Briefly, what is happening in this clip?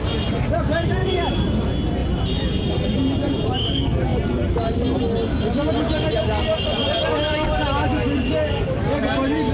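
Crowd voices over street traffic.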